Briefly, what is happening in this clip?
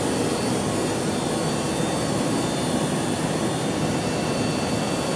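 Steady jet engine noise inside the cabin of a Yakovlev Yak-40, the three engines mounted at the tail.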